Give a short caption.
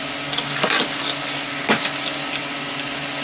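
Hand crimping tool squeezing insulated crimp terminals onto wires: a string of sharp metallic clicks in several short clusters, with small clicks from the terminals being handled.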